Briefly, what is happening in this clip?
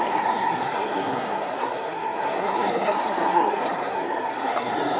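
Radio-controlled scale wheel loader at work: a high-pitched motor whine comes in short spells, wavering up and down in pitch as the bucket and drive move. Under it runs a steady rushing background noise.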